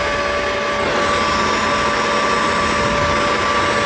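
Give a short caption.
Electric heat gun running steadily, its fan blowing with a constant whine, as it heats a heat-shrink hose clamp until it shrinks tight.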